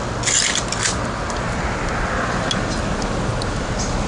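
Small clicks and rustling as fingers handle the wires and plastic connector of a motorcycle wiring harness, working a crimped terminal pin toward its cavity: a short rustle about half a second in, a sharp click about a second in and another near three seconds. A steady low hum runs underneath.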